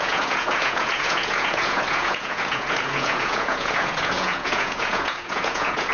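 Audience applauding: a dense, steady run of many hands clapping.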